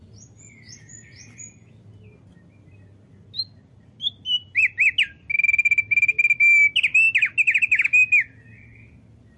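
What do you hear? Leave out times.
Male thick-billed heleia (opior paruh tebal) singing: a few short, separate whistled notes.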